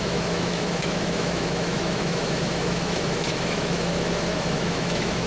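A steady low hum of room noise, with a few faint light clicks from a small screwdriver turning screws out of a plastic battery-charger housing.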